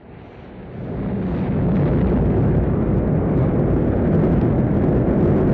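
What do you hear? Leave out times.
Rocket launch roar.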